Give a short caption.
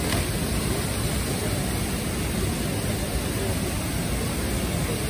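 Rushing river water over rocky rapids and a small waterfall: a steady, even roar of water.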